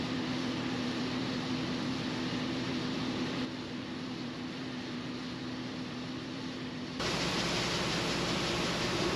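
Harvest machinery engines (tractor and combine) running at a steady drone with a constant hum. The sound changes abruptly twice: it drops a little in level a third of the way in, then turns louder and hissier about two thirds of the way in.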